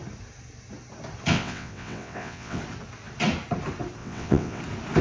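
Plastic wrapping crinkling and cardboard rustling as parts are handled inside a cardboard shipping box, in four sharp rustles.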